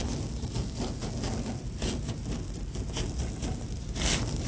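Wild rice pancake batter sizzling and crackling on a hot oiled griddle as a metal measuring cup presses it flat, with brief louder rushes at the start and about four seconds in.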